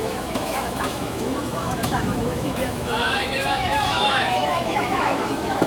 美秀傳統市場, Xinzhuang Dist., New Taipei City - Walking through the traditional market
Walking through the traditional market
Zoom H4n
New Taipei City, Taiwan, 23 June